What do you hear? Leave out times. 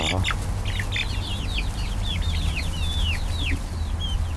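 Flock of young chickens peeping: many short, high cheeps that slide downward in pitch, overlapping continuously.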